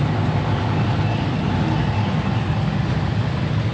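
Steady low background rumble, unchanging throughout.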